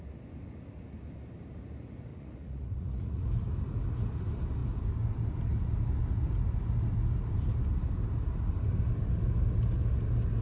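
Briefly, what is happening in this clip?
Car interior noise while driving on a snow-covered road: a steady low rumble of engine and tyres heard from inside the cabin.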